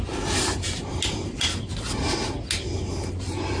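Hands working the spindle lock on a Kobalt cordless die grinder: faint rubbing of the tool in the hand with three sharp clicks as the lock button is pressed down and slid forward to lock the collet.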